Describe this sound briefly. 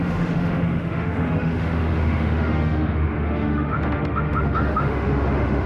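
Propeller-driven military transport plane flying low overhead.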